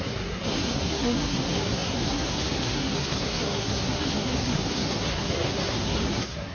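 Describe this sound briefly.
Rushing white water of a rocky mountain river pouring through rapids and over a bamboo weir fish trap: a steady, loud rush.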